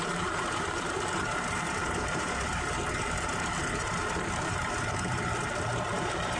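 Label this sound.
drill press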